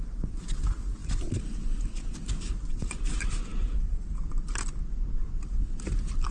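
Dog nosing, nibbling and pawing at a hard biscuit on fabric bedding: scattered small crunches and rustles, with the dog not really eating it, only playing with it.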